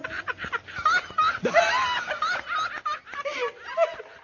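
A child giggling and snickering in several short runs of high-pitched laughter, trailing off near the end.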